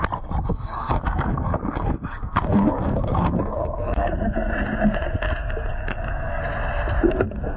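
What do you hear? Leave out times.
Water heard through a camera microphone held underwater: muffled gurgling and rumble with many small clicks and crackles.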